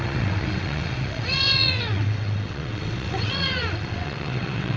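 Young ginger-and-white cat meowing twice: a longer call about one and a half seconds in, its pitch arching and then falling away, and a shorter one about three and a half seconds in.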